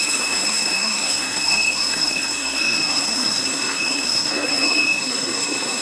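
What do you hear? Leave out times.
Rüsch RDU beam drilling and sawing line running: a steady mechanical rush with a constant low hum and several high steady whines.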